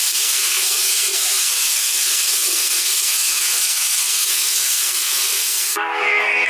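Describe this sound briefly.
Shower water running.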